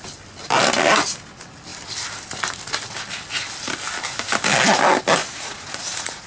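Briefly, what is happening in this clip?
Zippers of an Arc'teryx Maka 2 nylon waist pack being pulled open and shut in a series of short zips, with rustling of the fabric as the pockets are handled.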